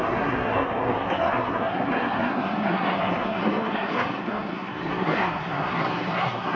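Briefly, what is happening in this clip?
B-2 Spirit stealth bomber passing overhead, its four turbofan engines making a steady, broad noise.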